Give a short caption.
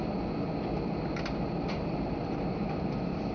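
Cabin noise inside an Airbus A320 on the ground: the jet engines' steady rumble with a faint high whine, and a few scattered clicks and knocks from the cabin or the wheels rolling.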